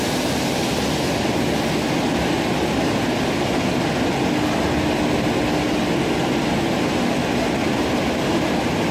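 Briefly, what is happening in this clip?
Bottle conveyor and tunnel spray sterilizer running: a steady loud mix of machine noise and water spraying onto the bottles, with a few brief hissier surges.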